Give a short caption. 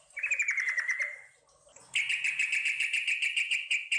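Female yellow-vented bulbul (trucukan) calling to draw a male.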